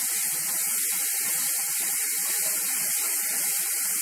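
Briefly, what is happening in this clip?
GWR Large Prairie 2-6-2 tank locomotive standing at the platform, steam hissing steadily and loudly from the engine without letting up.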